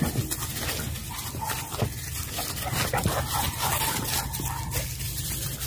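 Two yellow hunting-dog puppies play-fighting in dry grass and fallen leaves: a continual faint scuffling and rustling with small clicks, and faint puppy noises now and then.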